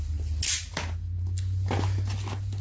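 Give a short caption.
A cardboard retail package being handled and pried open: a few sharp clicks and snaps.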